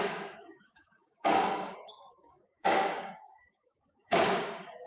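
Hammer blows on metal: four evenly spaced, sharp strikes about a second and a half apart, each ringing briefly before dying away.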